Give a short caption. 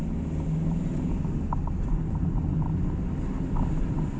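A car driving at town speed, heard from inside the cabin: a steady low rumble of engine and tyres, with a few small scattered clicks.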